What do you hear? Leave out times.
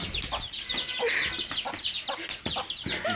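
A brood of young chicks peeping, many shrill falling chirps overlapping rapidly as the chicks are chased and caught by hand.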